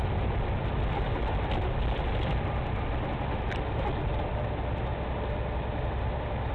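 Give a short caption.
Semi truck's diesel engine and tyre noise heard from inside the cab at highway speed.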